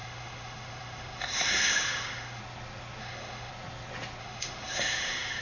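Two breaths out through the nose close to the microphone, each about a second long, over a steady hiss and low hum. A single sharp click comes between them.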